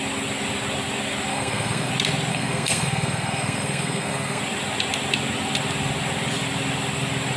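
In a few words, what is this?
wrench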